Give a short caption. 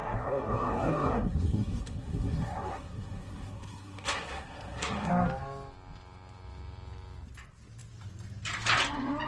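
Cattle mooing again and again, some calls long and drawn out, as cows and calves are being sorted apart for weaning.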